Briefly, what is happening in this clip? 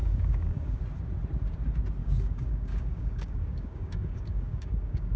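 Car cabin noise while driving: a steady low rumble of engine and tyres on the road.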